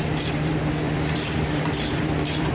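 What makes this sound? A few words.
hand tools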